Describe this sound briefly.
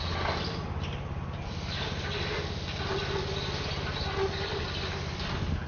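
Electric motors of a telemax tracked robot running steadily, a low hum with a thin high whine, as it drives and works its manipulator arm on a wooden beam.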